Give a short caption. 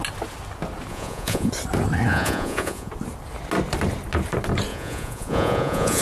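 Cutlery and crockery: a knife and fork clicking and scraping on a plate.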